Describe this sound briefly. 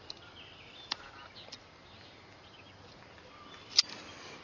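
Outdoor forest ambience with faint birdsong and several short, sharp clicks scattered through.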